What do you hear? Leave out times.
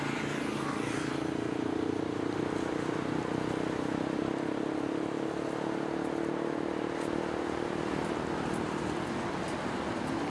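Street traffic noise with a steady engine hum from a road below, holding level throughout.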